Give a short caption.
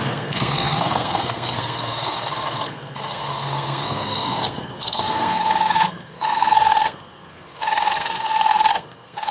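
HSS hole cutter in a pillar drill cutting through thick steel flat bar, a harsh grinding scrape that breaks off and restarts several times as the feed is eased.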